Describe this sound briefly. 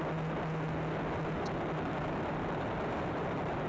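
Motorcycle engine running at steady cruising speed under loud wind noise on the microphone.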